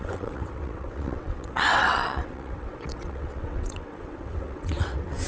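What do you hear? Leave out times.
A woman sighing into a close microphone.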